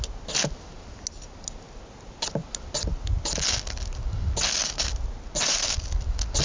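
A steel striker scraped along a small ferrocerium rod: a few short strikes, then about four longer, louder scrapes from about halfway through.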